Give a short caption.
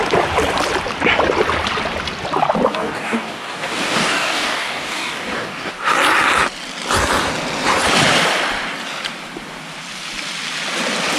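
Sea water splashing and lapping around a small fishing kayak.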